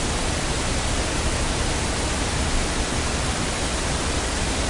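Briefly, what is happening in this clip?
Steady background hiss of the voice recording's noise floor, even across the whole range.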